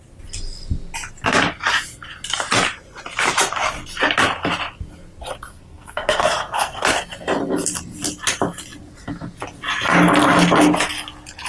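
Hands handling paper and cardboard packaging: a series of short rustles, slides and taps as a paper booklet and a folded cardboard box insert are moved about, the loudest scrape about nine and a half seconds in.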